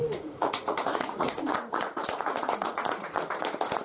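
A woman's voice ends the last word of a poem, then a small audience applauds from about half a second in, with separate claps audible.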